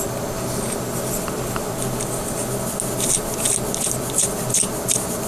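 Light handling noise of a small part being worked by hand: a quick run of about ten small ticks and clicks lasting about two seconds, starting about halfway through, over a low steady hum.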